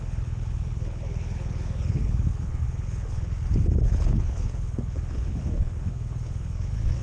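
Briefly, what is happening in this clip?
Motorcycle engine idling steadily.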